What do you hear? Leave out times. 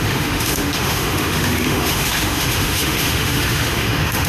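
Hands squelching and sloshing in wet mud and shallow water while fishing by hand in a drained ditch, with scattered knocks.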